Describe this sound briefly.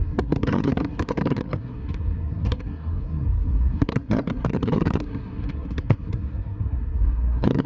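Fireworks display.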